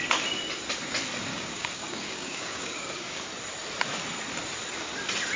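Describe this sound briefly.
Tropical rainforest ambience: a steady high insect drone, with a few sharp clicks and rustles in dry leaf litter and brief faint bird chirps.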